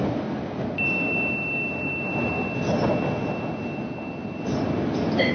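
London Underground train running, the dense rumble of the moving carriage heard from inside. A steady high-pitched whine comes in about a second in and holds for about four seconds before fading.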